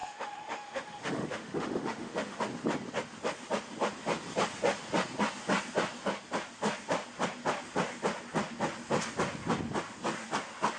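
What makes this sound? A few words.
steam locomotive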